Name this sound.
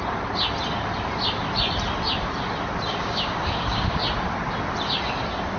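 bird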